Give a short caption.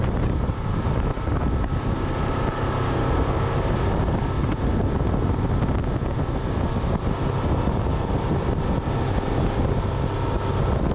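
Wind buffeting the microphone aboard a Grady-White Gulf Stream 232 powerboat under way, over the steady running of its engine and water rushing along the hull.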